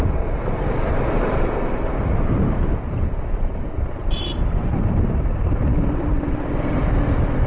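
Motorcycle engine running at low speed, with wind rumbling on the helmet-mounted microphone. A brief high chirp comes about halfway through, and a short steady tone sounds for about a second near the end.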